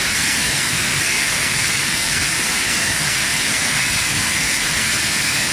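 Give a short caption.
Waterfall: water pouring and splashing down tiered limestone cascades, a steady, even hiss of falling water that doesn't change.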